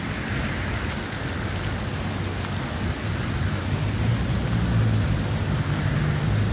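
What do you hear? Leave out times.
Steady rain falling, heard as an even hiss and patter.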